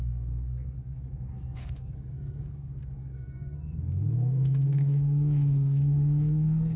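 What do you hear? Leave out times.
Dodge Hellcat Redeye's supercharged 6.2-litre V8 at a low, rumbling cruise.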